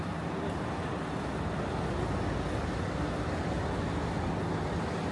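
Steady road-traffic noise on a busy city street, with a low engine hum.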